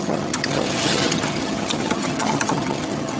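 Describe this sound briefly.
Irregular keystrokes on a laptop keyboard as a username and password are typed in.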